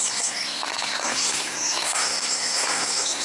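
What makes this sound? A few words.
songbird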